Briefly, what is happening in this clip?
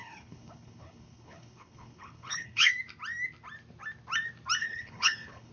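Young Boston terrier puppies whimpering and squealing in short, high-pitched cries that slide in pitch.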